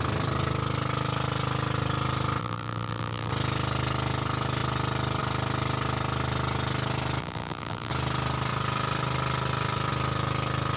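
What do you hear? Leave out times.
Pumpboat engine running steadily under way, a loud, even engine note that holds at one speed throughout.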